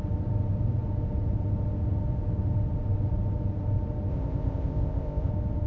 Quai Saint-Pierre, Toulouse, France - hydroelectric power station
The EDF Bazacle Complex, hydroelectric power station
7
turbines
Still in use
3000
KW
of installed power capacity
Captation : ZOOMH6 + Microphone AKG C411